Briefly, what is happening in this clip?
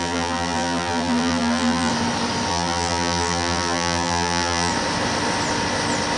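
A small 5000 BTU window air conditioner running on low fan with its compressor just started and drawing about 380 watts.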